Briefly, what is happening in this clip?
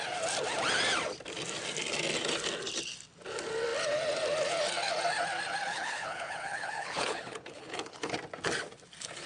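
Axial radio-controlled Jeep Rubicon crawler's electric motor and gears whining as it climbs over rock and mud, with many sharp knocks.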